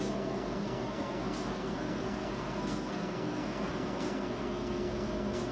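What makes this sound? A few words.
blower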